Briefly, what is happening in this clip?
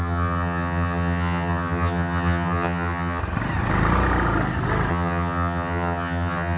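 Motorcycle running steadily while under way, engine and road noise together.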